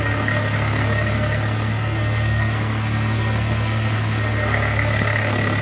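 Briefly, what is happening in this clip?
Tractor-driven threshing machine running steadily under load: a deep, even engine drone with a high whine from the spinning thresher drum and fan.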